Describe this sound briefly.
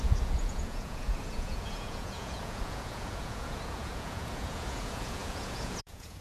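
Trail camera outdoor ambience: a steady hiss over an uneven low rumble.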